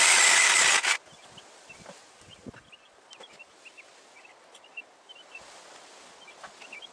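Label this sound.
power saw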